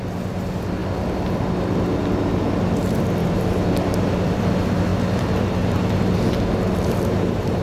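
Steady machine drone with a low hum, running evenly throughout.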